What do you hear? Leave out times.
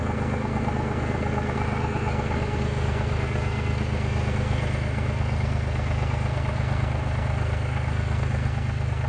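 Komatsu WA20-2E wheel loader's 1,200 cc three-cylinder 3D78AE diesel idling steadily.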